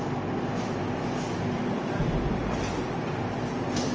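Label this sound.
background noise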